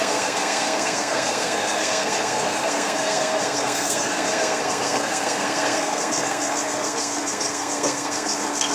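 Motor-driven metal-spinning machine running steadily as a sheet-metal heater collar is pressed onto a turning former, a continuous rushing, hissing machine noise with a faint hum. A brief louder hiss comes near the end.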